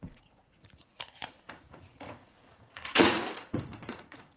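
Backgammon checkers and dice clicking and knocking on a wooden board, a series of short clacks with one louder, longer burst about three seconds in.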